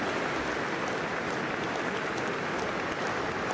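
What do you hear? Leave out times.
A large audience in a big hall applauding steadily.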